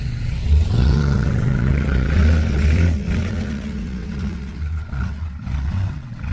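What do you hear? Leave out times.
Off-road vehicle engine revving up and easing off again and again while driving over a dirt track.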